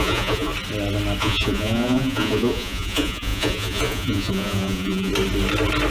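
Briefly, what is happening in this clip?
Marinated chicken pieces sizzling as they sauté in a frying pan, stirred with a spatula that scrapes and taps against the pan many times at irregular intervals; the chicken is being browned until it changes colour.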